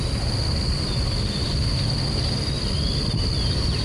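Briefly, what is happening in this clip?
A steady high-pitched insect drone, typical of crickets or cicadas, over a low rumble.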